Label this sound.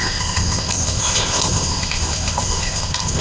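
rooster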